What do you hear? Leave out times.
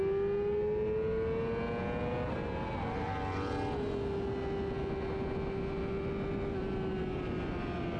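Yamaha YZF-R6 inline-four sport-bike engine under way on a racetrack.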